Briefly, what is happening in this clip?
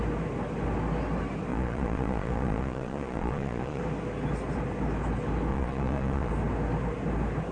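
Steady cabin noise of an Airbus A319-111 in flight: the CFM56 engines and airflow make a constant roar.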